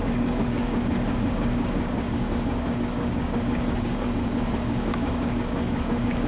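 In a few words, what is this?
toy mixer motor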